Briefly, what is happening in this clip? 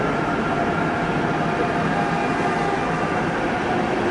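Passenger train of blue-and-white coaches rolling along the platform and pulling away into a tunnel. The wheels give a steady rolling rumble.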